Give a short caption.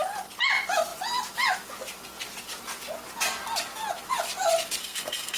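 Puppies whimpering in short, high, arching calls.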